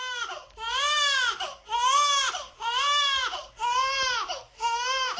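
Young infant crying in a run of six rhythmic wails, about one a second, each rising and then falling in pitch.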